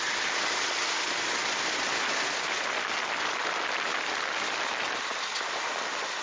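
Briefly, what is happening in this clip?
Go-kart engine running at speed, half buried in a steady rush of wind noise.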